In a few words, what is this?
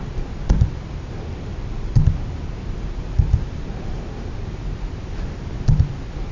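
computer click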